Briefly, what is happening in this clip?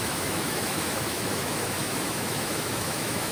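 Swollen river rushing over rocks: a steady, unbroken rush of white water.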